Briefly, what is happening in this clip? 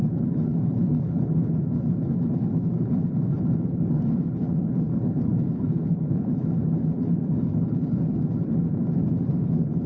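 Steady cabin noise inside a Boeing 777-300ER at cruise: a low, even rumble of airflow and its GE90 turbofan engines.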